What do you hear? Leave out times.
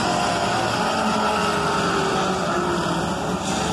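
Several Pure Stock dirt-track race cars' engines running hard on practice laps. Their pitch rises and falls as they accelerate, back off and pass, with the sounds of more than one car overlapping.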